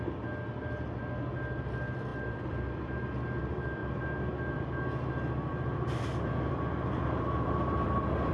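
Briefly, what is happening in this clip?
NC Piedmont passenger train rolling past on curved track: a steady heavy rumble of coach wheels on the rails.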